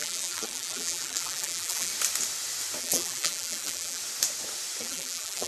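Boneless chicken pieces deep-frying in hot oil in a kadai: a steady sizzling hiss with sharp pops or ticks now and then, as the fried pieces are lifted out with a slotted steel skimmer.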